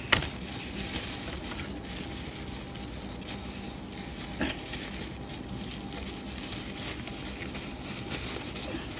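Plastic packing wrap crinkling and rustling as it is handled and pulled off an item, with cardboard rubbing, and one sharp click about half a second in.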